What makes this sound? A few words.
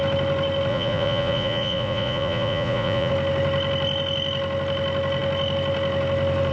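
milling machine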